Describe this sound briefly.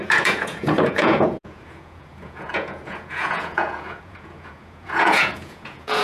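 A wooden folding rule and wood being handled on a table saw's metal top.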